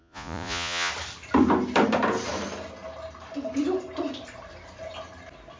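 Water splashing and running in a small tiled bathroom for about two seconds, with a heavier surge in the middle, then dying down to a quieter stretch with a faint steady tone.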